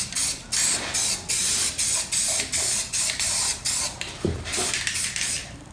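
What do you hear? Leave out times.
Rust-Oleum aerosol spray paint can hissing in many short, on-and-off bursts as paint is sprayed.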